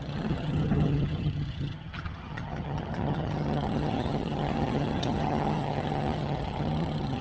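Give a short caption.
A vehicle engine running steadily.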